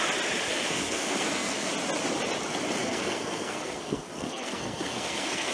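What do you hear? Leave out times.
Sea waves washing against shore rocks, mixed with wind.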